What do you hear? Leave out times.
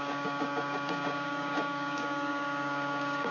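MK361A hollow-chisel mortising machine running with a steady motor hum.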